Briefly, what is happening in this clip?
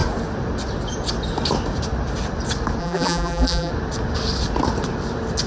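Tennis rally.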